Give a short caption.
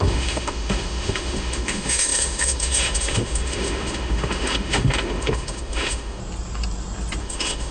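Keys jangling with small clicks and rustles inside a parked car.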